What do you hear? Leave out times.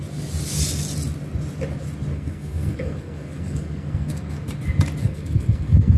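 Hands working a flattened round of egg-washed bread dough on a metal tray.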